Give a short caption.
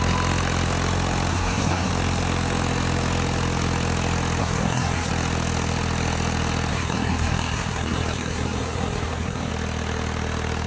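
Massey Ferguson 246 tractor's diesel engine running.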